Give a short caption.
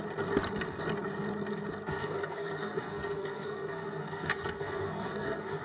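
Bicycle riding noise picked up by a camera fixed to the bike: a steady mechanical hum with scattered sharp knocks and rattles as the wheels go over bumps and cracks in the pavement.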